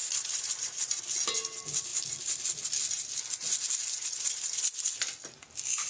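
Seasoning shaker being shaken over a raw steak in repeated bursts: the granules rattle in the container and patter onto the meat and plate, with a couple of short pauses.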